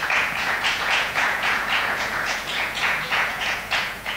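Light applause from a small audience, dying away near the end.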